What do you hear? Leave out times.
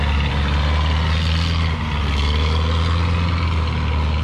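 Diesel engines of homemade tracked dump carts (xe cải tiến) running steadily as the carts crawl along, a loud, even low rumble.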